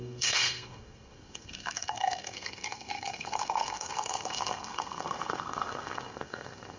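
A beer is opened with a sharp pop and hiss, then poured into a glass, splashing and crackling, the pitch rising slowly as the glass fills.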